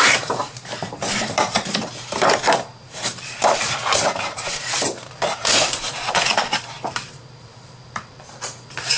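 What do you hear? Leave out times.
Sheets of scrapbook paper rustling and flapping as they are leafed through and pulled from a paper pad. Scattered sharp taps and knocks come from the wooden box and other things being handled on the desk.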